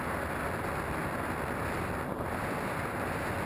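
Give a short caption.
Radio-controlled airplane in flight, heard from its onboard camera: a steady rush of airflow over the microphone with a constant hum from the plane's motor and propeller.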